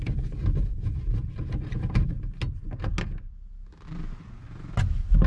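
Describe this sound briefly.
Hands working on the inside of a 1973 GMC truck's driver door: a screwdriver turning out the door-panel screws, with many irregular knocks, clicks and scrapes of tool, trim and door fittings.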